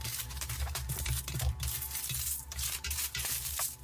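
Sped-up handling of foam deck pad pieces: the pieces are pulled apart and laid down on a surfboard, a quick run of clicks and rustles over a low hum.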